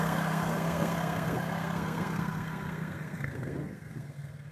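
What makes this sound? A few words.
ATV engine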